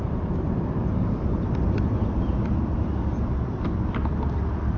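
Wind buffeting the microphone: a loud, steady, fluttering low rumble.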